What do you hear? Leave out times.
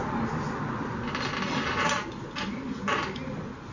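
A metal tool scraping and clicking against an aluminium pressure-cooker lid.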